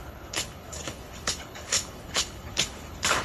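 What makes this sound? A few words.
knocks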